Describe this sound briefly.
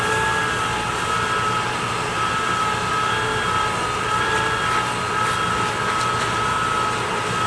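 Fire engine running at a working truck fire: a steady low engine hum with a faintly wavering high whine over it and a constant rushing noise.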